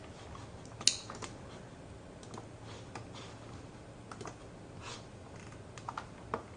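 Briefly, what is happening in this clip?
Sparse, soft clicks of someone working a computer's keyboard and mouse.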